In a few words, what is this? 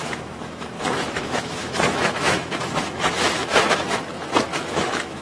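footsteps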